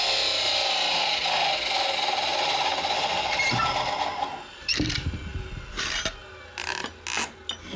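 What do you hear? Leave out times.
An old Bosch Combi lathe, driven by its drill motor, running steadily while a wooden dowel is turned.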